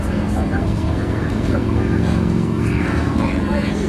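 A steady low hum, as of a motor running, under faint scattered voices.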